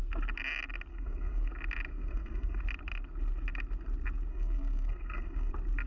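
Wind buffeting the microphone of a camera riding on a moving bicycle, a loud steady low rumble, with tyre noise on the rough paved trail and small clicks and rattles from the bike.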